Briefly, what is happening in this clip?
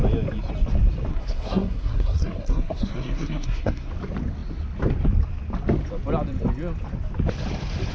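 Wind rumbling on the microphone aboard a small inflatable boat at sea, with water moving against the hull.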